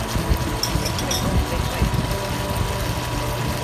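Chicken pieces sizzling in a wok on an induction cooktop, a steady sizzle over a low hum.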